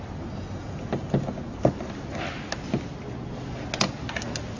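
A screwdriver turning a screw out of the plastic door-handle recess on a car's interior door trim: several sharp small clicks with a short light scrape partway through.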